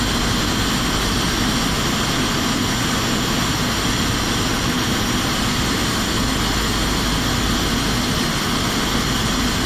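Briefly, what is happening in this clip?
Steady airliner cabin noise on descent: engine drone and rushing airflow heard from inside the cabin, with a few faint steady whining tones over it.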